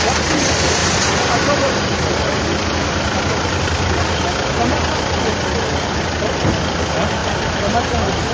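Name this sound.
car engine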